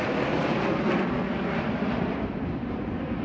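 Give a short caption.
A fixed-wing aircraft flying past.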